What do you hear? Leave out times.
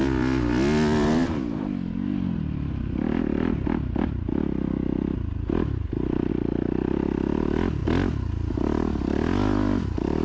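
Yamaha YZ250F's four-stroke single-cylinder engine revving up and down again and again as the throttle opens and closes.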